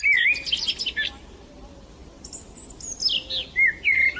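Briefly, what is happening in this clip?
Songbirds chirping and trilling faintly: quick runs of high notes and short rapid trills with brief pauses between them.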